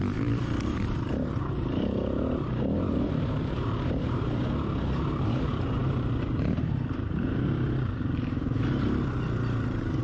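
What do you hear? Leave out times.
Off-road racing dirt bike engine ridden hard, its revs rising and falling over and over.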